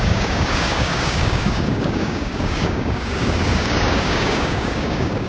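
Wind buffeting the microphone over the steady rush and splash of open sea water along a sailboat moving under way.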